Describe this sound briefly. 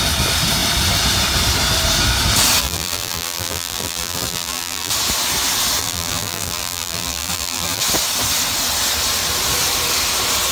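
Steady hiss of steam from a Baldwin-built 0-6-0 steam locomotive as it runs.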